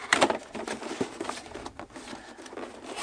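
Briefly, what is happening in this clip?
Cardboard box being opened by hand: flaps and lid rubbing and scraping, with irregular sharp knocks of cardboard.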